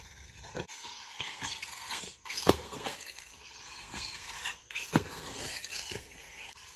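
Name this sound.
RC car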